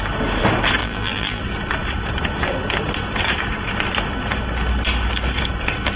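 A carbonless-paper ticket being folded by hand: scattered light crinkles and clicks of the paper, with one sharper crack about four and a half seconds in.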